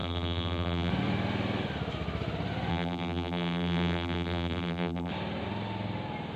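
Small motorcycle engine running as the loaded bike pulls away through a gate, the sound fading toward the end as it moves off.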